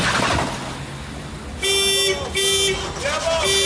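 Car horn honked three times in quick succession, a short honk, a shorter one, then a longer one near the end, with a voice between the honks.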